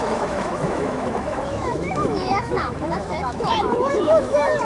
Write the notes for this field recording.
Ukraine / Vinnytsia / project Alley 12,7 / sound #4 / beach near the water